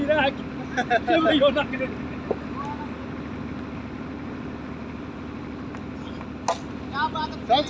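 A single sharp crack of a cricket bat striking the ball, a little past two-thirds of the way through, followed at once by players' shouts. Voices call out earlier too, over a steady low hum.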